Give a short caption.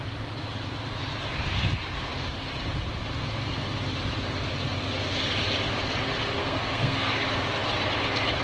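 CSX diesel-electric freight locomotives working a train of hopper cars, their engines droning steadily and growing slowly louder.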